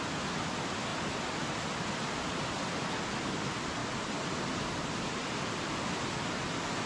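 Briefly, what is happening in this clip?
Waterfall rushing in a steady, even roar of falling water.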